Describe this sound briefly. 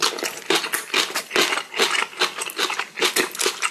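Cooked shrimp being peeled by hand, the wet shells giving a dense run of crackling clicks.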